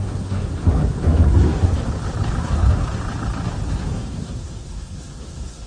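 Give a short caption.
Heavy rain falling steadily.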